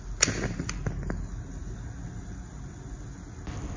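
Acetylene gas from calcium carbide in a beaker of water igniting with a sharp pop about half a second in, followed by a couple of fainter crackles as it burns.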